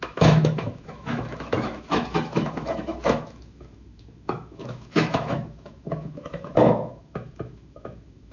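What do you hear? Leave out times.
Utility knife cutting slits into a painted Tetra Pak carton.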